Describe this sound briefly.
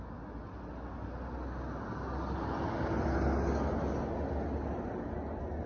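Road traffic along a street.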